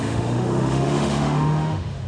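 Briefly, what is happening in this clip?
A car engine accelerating.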